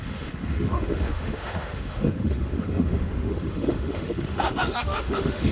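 Wind buffeting a phone microphone, a steady irregular rumble, with voices coming in near the end.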